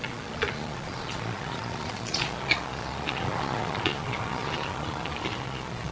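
Close-miked chewing of a pan-fried dumpling: soft, irregular wet mouth clicks and smacks.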